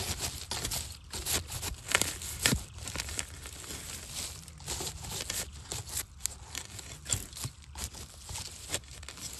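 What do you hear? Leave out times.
A digging tool is stabbing and scraping into soil and dry bamboo leaf litter around a bamboo shoot: an irregular run of crunching, crackling strikes with leaf rustle.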